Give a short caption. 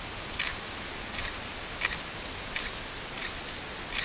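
Feathers being plucked by hand from a ptarmigan.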